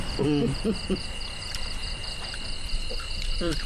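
Crickets chirping steadily in the night, one continuous high trill with a faster pulsing one above it. Short voice sounds break in about half a second in and again near the end.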